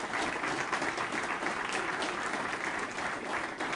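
A roomful of people clapping: dense, steady applause.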